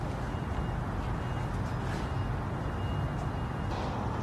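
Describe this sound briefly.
Outdoor ambience: a steady low rumble.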